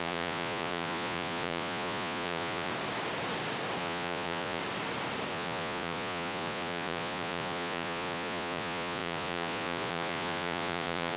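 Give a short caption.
Waterfall on a forest river, water pouring over two rock drops into a pool: a steady rushing that does not change.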